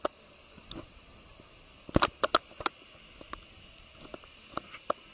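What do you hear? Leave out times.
Scattered sharp clicks and knocks.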